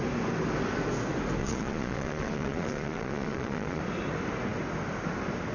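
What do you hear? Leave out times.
A steady mix of road traffic noise and the drone of a formation of helicopters flying overhead.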